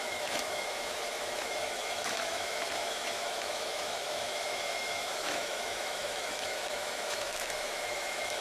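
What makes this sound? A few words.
plastic bag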